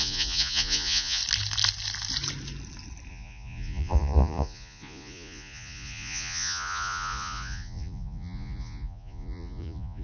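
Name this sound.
garden hose water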